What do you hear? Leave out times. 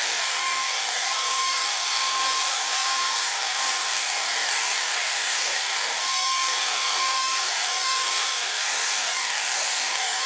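Handheld hair dryer running steadily, a loud rush of air with a thin steady whine, blowing on wet watercolor paint to dry the layer.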